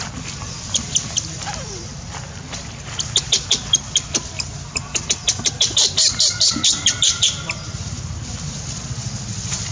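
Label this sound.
animal calls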